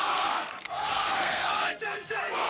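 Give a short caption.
A football team yelling together in a huddle: a few short group shouts.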